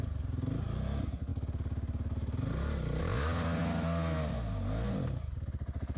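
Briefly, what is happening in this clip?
Honda CRF450X single-cylinder four-stroke engine running at low, steady revs.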